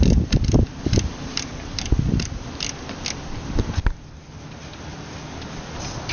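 Hand ratchet clicking in short, uneven runs as it is worked back and forth on a bolt, with low bumps of handling. One last sharp click about three and a half seconds in, then only a faint steady background.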